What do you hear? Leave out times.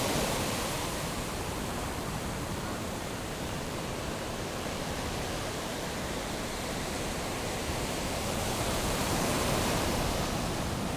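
Atlantic surf breaking on a sandy beach.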